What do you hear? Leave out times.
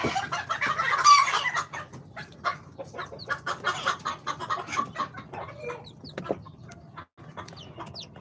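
A brood of day-old chicks (Ispenç, Brahma, bantam Cochin and Sultan breeds) peeping: many short, high, falling cheeps overlapping one another.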